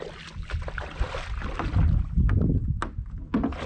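Water sloshing and splashing around a Hobie Compass kayak as a person wades in the shallows beside it and handles the boat, loudest in the second half, with a couple of sharp knocks near the end.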